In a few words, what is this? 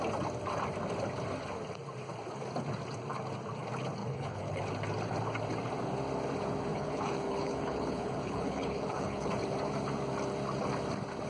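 outboard motor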